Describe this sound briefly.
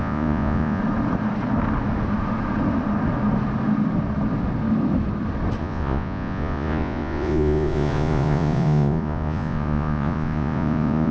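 BMW 330e's turbocharged four-cylinder petrol engine running under way, mixed with road noise.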